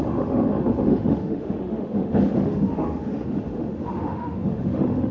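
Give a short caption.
Interior running noise of a JR 115-series electric train.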